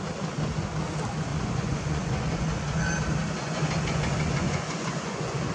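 Heavy truck's diesel engine running under way with a steady low drone, mixed with road noise.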